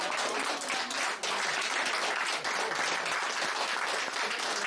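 Congregation applauding: many hands clapping in a dense, steady wave.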